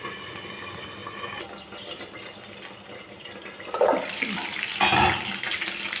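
Beef kababs sizzling softly in a covered pan, cooking in the fat they have released as the yogurt liquid dries off. About three and a half seconds in, the aluminium lid is lifted with a clank, a second clank follows a second later, and the sizzle is louder with the pan open.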